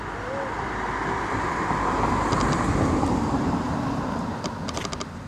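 Road traffic noise that swells to a peak around the middle and then eases off, with a run of quick sharp clicks near the end.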